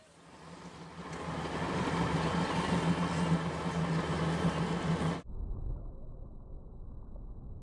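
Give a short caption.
Motorboat running: a steady engine drone with rushing wind and water noise.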